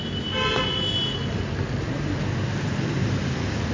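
A vehicle horn sounds briefly about half a second in, over the steady hum of road traffic, with a thin high steady tone running alongside it until about one and a half seconds in.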